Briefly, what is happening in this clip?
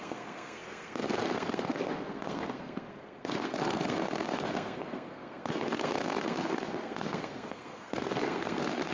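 Fireworks display.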